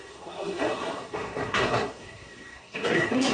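Indistinct voices of people talking in a small room, with a short, louder sound near the end.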